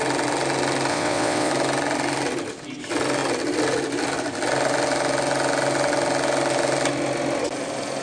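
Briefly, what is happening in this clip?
Maier blindstitch sewing machine with a Racing PW belt puller running steadily as it stitches fabric.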